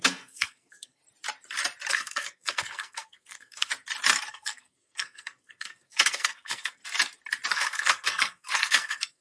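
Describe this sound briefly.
Pens clicking and rattling against each other as they are sorted through and picked up while a thicker-tip pen is found. A few separate clicks come first.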